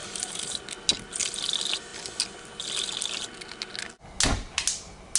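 Water pouring into a stainless steel pot, a steady wash with small splashes. After a break about three and a half seconds in there is a loud thump and a few knocks.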